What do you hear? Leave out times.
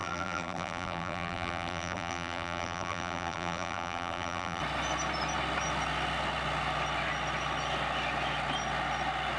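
Caterpillar D4H Series II crawler dozer's diesel engine running steadily under load as it pushes gravel.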